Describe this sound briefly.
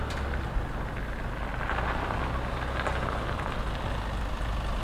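Chevrolet pickup truck driving on the street.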